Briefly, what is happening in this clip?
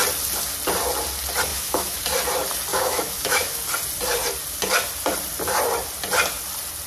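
Wooden spatula stirring spiced masala paste in hot oil in a kadai, scraping and knocking against the pan in irregular strokes over a steady low sizzle: the curry's masala being fried in oil.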